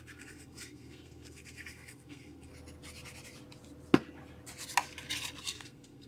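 Cardstock rustling and scratching as a small scored paper box is glued and its sides folded up, with a sharp click about four seconds in and a short flurry of handling after it.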